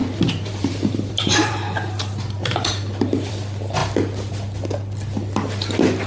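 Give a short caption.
Children sucking hard sour lollipops: faint wet mouth sounds with scattered small clicks and smacks.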